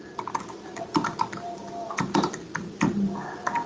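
Typing on a computer keyboard: a quick, irregular run of keystroke clicks as a sentence is typed out.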